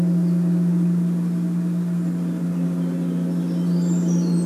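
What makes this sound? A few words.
gong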